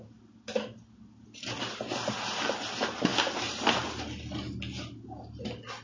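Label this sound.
flour bag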